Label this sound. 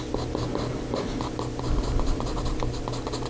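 pencil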